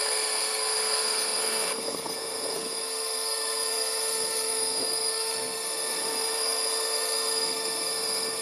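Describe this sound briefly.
Align T-REX 600 electric RC helicopter in flight on a 6-cell LiPo, heard from the camera it carries: a steady high-pitched motor whine with the rotor's rushing noise, swelling and dipping slightly as it manoeuvres.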